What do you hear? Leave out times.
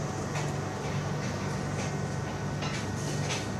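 Inside a moving air-conditioned passenger train coach: a steady low running hum, with wheels clicking over rail joints and points.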